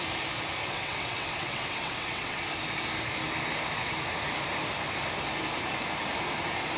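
HO-scale model freight train running past on the layout's track: a steady rushing whir of the wagons' metal wheels rolling on the rails.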